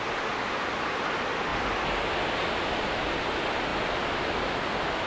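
Steady wash of ocean surf breaking on the beach, an even hiss with no distinct waves standing out, with a deeper low rumble from about two seconds in.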